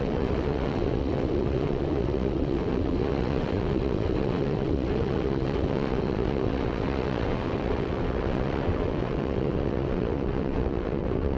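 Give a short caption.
Vespa GTS 300 hpe scooter's single-cylinder engine, through an Akrapovic exhaust, pulling hard from a standstill.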